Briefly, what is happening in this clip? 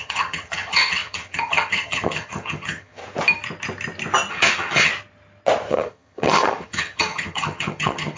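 Eggs being beaten by hand with a metal utensil in a glass bowl: the utensil clinks and taps against the glass. A few scattered taps and one sharp knock come first.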